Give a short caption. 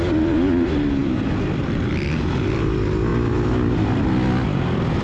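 2022 Gas Gas EX250F dirt bike's 250cc four-stroke single-cylinder engine being ridden, revving up and down continuously as the throttle is worked.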